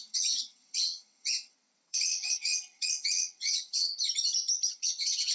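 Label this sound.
lovebird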